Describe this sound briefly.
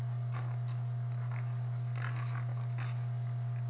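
Steady low electrical hum on the recording, with a few faint, soft ticks scattered through it.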